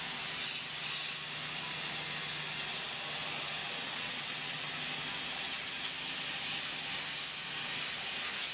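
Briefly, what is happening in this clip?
Okuma Howa 2SP-35H twin-spindle CNC lathe running its cycle behind the enclosure window.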